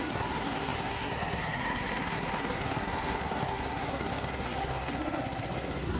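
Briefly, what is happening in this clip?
Single-cylinder diesel engine of a công nông farm vehicle running hard under load as its wheels churn in mud.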